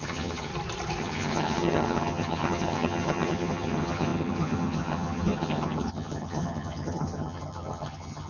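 Water poured from a filter jug into a large plastic water bottle, splashing as the bottle fills. The pour eases off about six seconds in, leaving a quieter sound of moving water.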